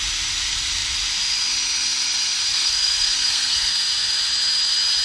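Power sanding a wooden bowl as it spins on a lathe: a foam-backed sanding disc on a handheld drill pressed against the wood makes a steady hiss, with the thin high whine of the tool running through it.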